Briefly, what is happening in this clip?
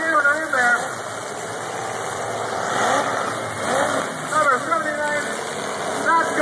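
Demolition derby cars' engines running and revving together as a dense, continuous din.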